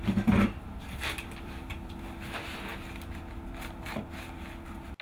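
Sheets of paper being handled and rustling over a steady low room hum, with one louder burst about half a second in. Near the end the sound cuts off and a sustained ringing tone begins.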